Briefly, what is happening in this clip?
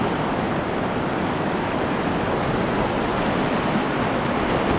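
Rushing river water around a kayak.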